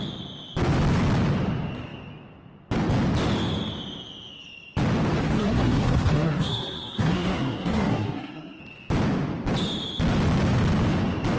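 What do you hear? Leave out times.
Mascletà: a dense, unbroken barrage of ground-level firecrackers banging one on top of another.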